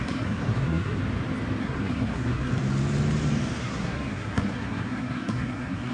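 Steady low rumble of distant engine noise, swelling slightly in the middle, with a few faint sharp taps.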